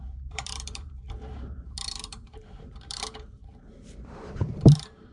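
A 9/16 wrench turning a homemade welded oil-filter canister tool: four short metallic clicks and scrapes about a second apart, then a louder clunk near the end as the tool slips.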